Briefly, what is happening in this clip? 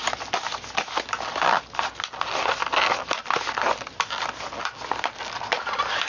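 Packaging being handled and crinkled, a dense, continuous run of small crackles and clicks.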